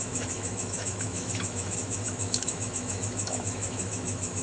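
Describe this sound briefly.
Close-up chewing and biting of a soft-bun burger, with scattered faint wet mouth clicks. Under it runs a louder steady low hum with hiss.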